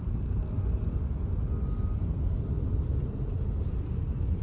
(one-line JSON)
{"title": "marshland Staten Island", "date": "2012-01-09 14:10:00", "description": "distant sounds of shipping", "latitude": "40.61", "longitude": "-74.19", "altitude": "254", "timezone": "America/New_York"}